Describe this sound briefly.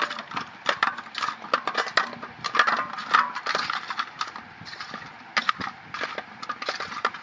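Turmeric-coated raw green banana (plantain) pieces being mixed by hand in a steel bowl: a long run of irregular clicks and knocks as the pieces and fingers hit and scrape the metal.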